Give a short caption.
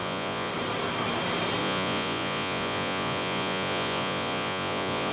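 Tupolev Tu-154B-2 airliner's three Kuznetsov NK-8-2U turbofans running as the jet flies low, a continuous jet noise.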